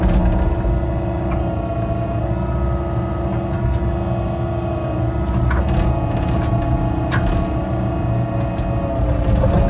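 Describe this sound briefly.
Excavator digging a ditch: its diesel engine and hydraulics run steadily, the pitch stepping up and down, with a few sharp knocks and cracks from the digging.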